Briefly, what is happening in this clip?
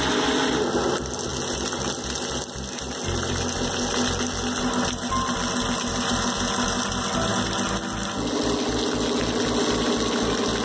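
Homemade water pump driven by a mixer grinder's AC motor, running at speed with water gushing out of the PVC outlet pipe.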